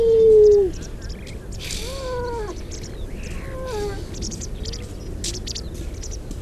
Unnamed Road, Louth, UK - grey seals soundscape ...
grey seals soundscape ... mainly females and pups ... parabolic ... bird call from ... skylark ... dunnock ... mipit ... pied wagtail ... starling ... chaffinch robin ... crow ... all sorts of background noise ...